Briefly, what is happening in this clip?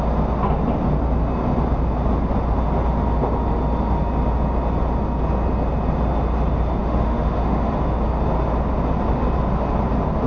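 Odakyu 1000 series electric train running at a steady speed, heard from inside a motor car: a loud, steady rumble of wheels and running gear on the rails.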